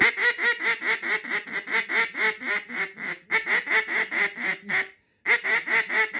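Acrylic Big Bore mallard duck call blown in a fast, aggressive run of short quacks, about six a second, with a brief break a little past the middle before the run resumes. This is aggressive calling meant to lift mallards that are low on the deck and bring them in.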